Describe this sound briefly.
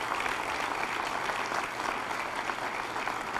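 Large audience applauding steadily, the dense patter of many hands clapping.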